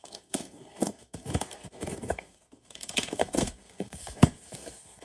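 Cardboard shipping box being opened and unpacked by hand: flaps and packaging rustling, with irregular knocks of items against the cardboard, the loudest about four and a half seconds in.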